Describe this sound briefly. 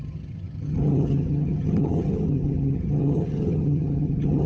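Exhaust of a 2014 VW Golf GTD's 2.0-litre, 184 PS turbodiesel four-cylinder, idling and blipped through three sets of quick revs with idle between. The first two sets come with the engine sound module switched on, the last with it switched off.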